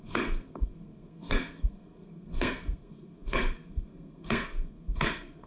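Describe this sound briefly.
Large kitchen knife chopping a zucchini into chunks on a wooden cutting board.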